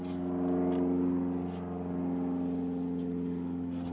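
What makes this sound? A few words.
engine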